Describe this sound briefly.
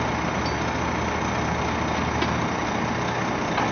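Volvo FM 330 skip-loader truck's diesel engine idling steadily.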